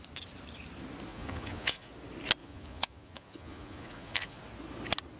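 A revolver being loaded: metallic clicks as .45 Long Colt cartridges go one by one through the loading gate of a Cimarron 1858 New Army conversion revolver and its cylinder is turned chamber by chamber at half cock. About five sharp clicks, roughly a second apart, starting about two seconds in.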